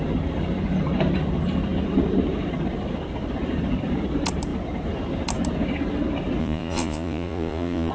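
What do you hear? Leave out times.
LXD2 narrow-gauge diesel locomotive running along the track, a steady rumble of engine and wheels on rail.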